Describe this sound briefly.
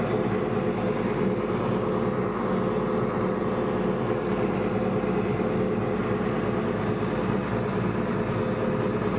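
John Deere STS combine harvester running steadily as it harvests corn: a constant engine and machinery drone with a steady hum that holds the same pitch throughout.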